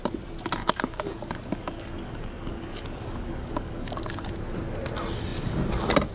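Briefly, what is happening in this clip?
A spoon clicking and scraping against a plastic container of cereal and milk as it is scooped, with chewing of the cereal between scoops.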